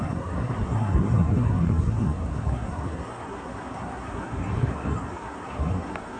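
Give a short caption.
Wind buffeting a camcorder's built-in microphone.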